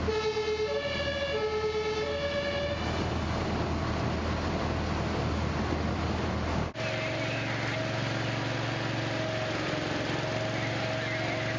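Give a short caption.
An ambulance pulling away, briefly sounding its German two-tone siren (Martinshorn) through about two high–low cycles. After a sudden cut, a small petrol engine runs steadily, the fire brigade's portable high-performance smoke-ventilation fan blowing smoke out of the building.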